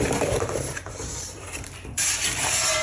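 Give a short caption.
Thin stainless steel oven drawer, trays and trivet clinking, rattling and scraping as they are handled, metal on metal.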